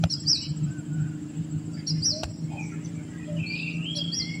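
Birds calling faintly: short high chirps repeated every second or two, with a longer stepped call near the end, over a low steady drone.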